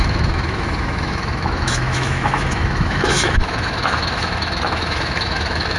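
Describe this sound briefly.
Garbage truck engine idling steadily, with a few sharp knocks.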